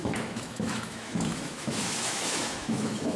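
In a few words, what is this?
footsteps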